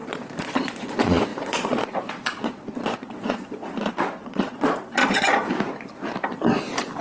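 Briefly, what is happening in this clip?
Close-up crunchy chewing of celery, many small crunches in a row.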